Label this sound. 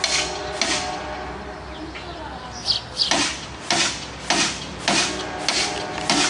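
crossing bell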